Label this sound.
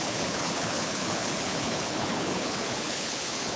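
ocean waves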